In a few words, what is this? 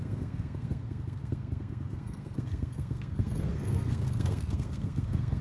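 motorcycle engine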